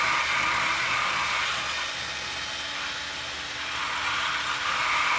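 Cordless drill with a rubber disc in its chuck running steadily as it drives a motorcycle wheel round on a milling machine's rotary table. A fixed tool bit takes a very light finishing skim off the out-of-true brake drum. The noise dips slightly in level midway and then picks up again.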